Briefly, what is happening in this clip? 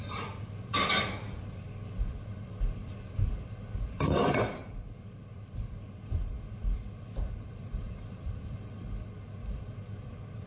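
Kitchen clatter of pans and utensils: a few knocks.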